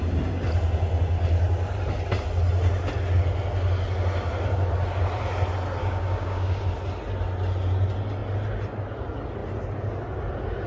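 Three-car passenger train running along the rails with a steady low rumble and a few wheel clicks over the rail joints, slowly fading as it pulls away.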